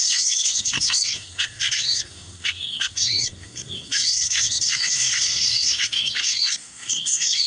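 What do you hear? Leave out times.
Bird-trapping lure recording: a dense, agitated chorus of small songbirds chirping and twittering rapidly over one another, mixed with the noisy calls of sooty-headed bulbuls.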